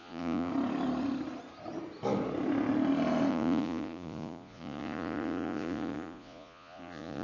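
Lions snarling and growling in a fight: four long, rough bouts, each a second or two long, with short breaks between them.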